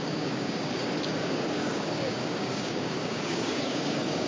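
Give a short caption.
Steady outdoor background noise: a low, even rumble like distant traffic, with a faint high, steady insect drone over it.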